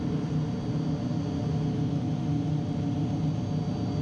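Steady loud hum of running machinery, a low roar with a thin, constant high whine over it, unchanging throughout.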